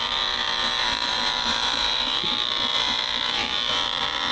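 Wahl Arco cordless pet clippers running with a steady hum as they shave the fur along a dog's belly.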